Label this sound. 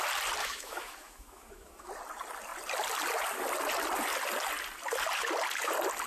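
waves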